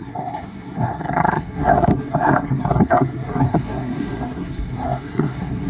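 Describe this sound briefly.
Starboard 104L S-Type windsurf board sailing over chop: water slapping and rushing against the hull, with wind on the microphone.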